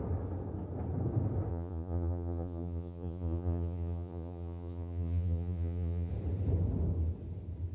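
Thunderstorm: thunder rumbling low and continuously over rain, loudest right at the start and easing slightly near the end.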